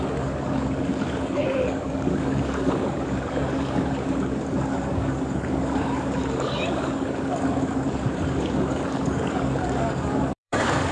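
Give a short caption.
Aluminium boat running under a BST 86L electric outboard: a steady hum from the motor over water rushing and splashing along the hull and in the wake.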